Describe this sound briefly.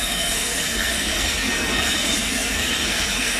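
ICE high-speed train rolling past on the mainline, a steady rush of wheel and running noise with a high whine on top.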